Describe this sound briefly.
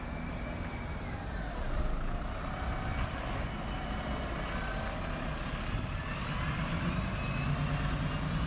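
Road traffic passing: a diesel bus and cars running.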